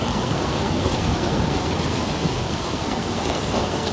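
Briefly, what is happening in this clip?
Steady rain falling, an even hiss with a few faint ticks of single drops.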